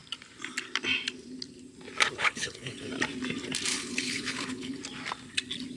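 Knife cutting and tearing raw monkey meat on a bed of palm fronds: irregular sharp crunches and crackles, with the fronds crinkling under the meat, the loudest cracks about two and three and a half seconds in.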